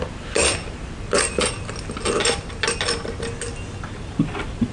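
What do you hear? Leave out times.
Irregular clinks, clicks and small metallic jingles as a baby handles her toys.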